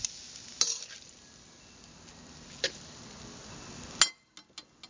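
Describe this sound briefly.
Glass noodles with crab meat and vegetables stir-fried in a wok: a utensil clacks and scrapes against the metal at irregular intervals over a steady sizzle.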